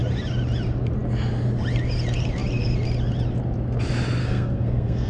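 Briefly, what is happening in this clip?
Steady rush of river water below a hydroelectric dam, with a low steady hum and wind on the microphone.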